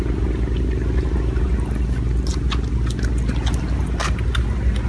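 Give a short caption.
Steady low rumble with scattered short clicks and crackles, as dogs eat food off the road.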